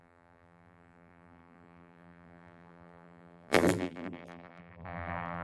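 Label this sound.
rifle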